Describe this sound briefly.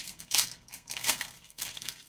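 Gold foil Panini Gold Standard card pack being torn open and crinkled in the hands.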